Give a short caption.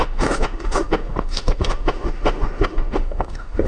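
A person eating wide flat noodles with chopsticks, slurping them in and chewing, with many wet mouth clicks.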